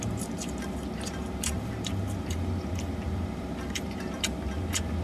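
Chewing a mouthful of soft pretzel dipped in cheese sauce, with scattered small wet mouth clicks, over a steady low hum inside a car.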